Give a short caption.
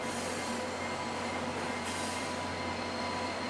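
Two VIA Rail F40PH-2 diesel locomotives hauling a long passenger train slowly out of the station, their engines running steadily with a whine.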